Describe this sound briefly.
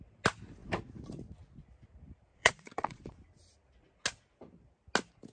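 Firewood being worked.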